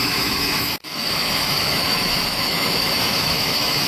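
Large vertical band saw running with a steady, loud hissing whir. The sound cuts out for an instant about half a second in, then carries on unchanged.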